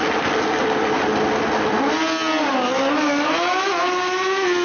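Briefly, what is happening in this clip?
Two Pro Street drag racing motorcycle engines running hard at the starting line.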